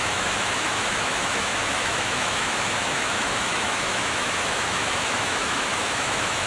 At the water driven wood saw house, which is now turned into a museum. The sound of an outdoor water wheel.
soundmap d - social ambiences, water sounds and topographic feld recordings